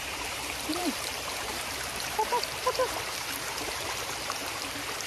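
Small river's current running steadily over shallows. Short pitched calls cut through it, once about a second in and several in quick succession around the middle.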